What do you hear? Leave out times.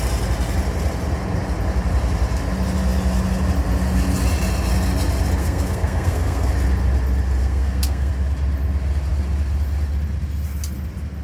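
Diesel-hauled freight train rumbling past.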